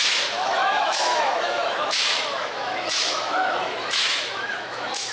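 A long Aperschnalzen whip being cracked by one person, six sharp cracks in a steady rhythm of about one a second.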